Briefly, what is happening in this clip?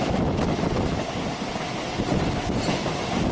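Local passenger train running at speed, heard from its open door: a steady rumble of wheels on the rails with scattered clicks at rail joints.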